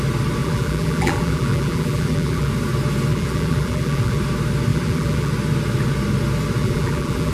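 Steady low hum and rumble of room background noise, with a faint short sound about a second in.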